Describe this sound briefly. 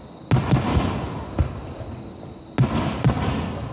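Aerial firework shells bursting overhead.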